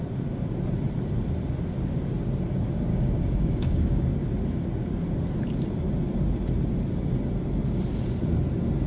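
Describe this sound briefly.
A car driving at low speed: steady low rumble of engine and road noise.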